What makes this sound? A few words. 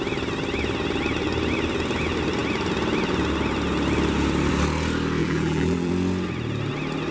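vehicle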